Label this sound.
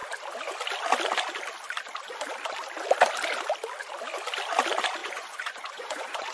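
water waves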